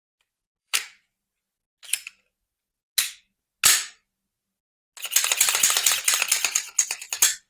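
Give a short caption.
Metal clicks and snaps from a Smith & Wesson M&P 2.0 9mm pistol being reassembled: four separate sharp clicks, the last and loudest with a thud as the slide goes home on the frame.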